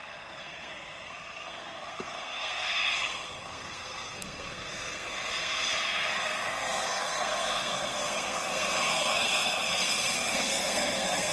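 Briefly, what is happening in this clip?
Somerset & Dorset 7F 2-8-0 steam locomotive 53808 working a passenger train past.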